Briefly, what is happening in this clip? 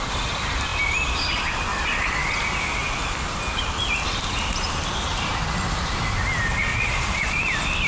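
Small birds chirping and twittering on and off over a steady low background rumble. There is one sharp click late on.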